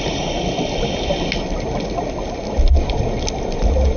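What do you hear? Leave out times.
Scuba diver breathing through a regulator, heard underwater through the camera housing.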